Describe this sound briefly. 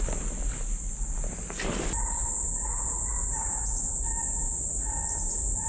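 Steady, high-pitched insect chorus droning in summer woods, with fainter broken calls from other animals lower down.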